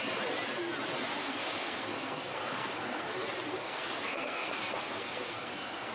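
Forest ambience: a steady hiss of background noise, with a bird repeating a short, high chirp about every one to two seconds.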